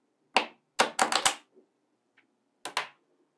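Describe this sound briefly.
Small magnetic balls snapping together with sharp metallic clicks as columns of balls are pressed onto a block, at irregular intervals.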